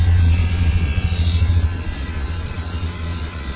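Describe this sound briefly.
Electric hair clipper with a 1.5 guard, lever open, buzzing steadily as it is run up through the hair to blend the sides.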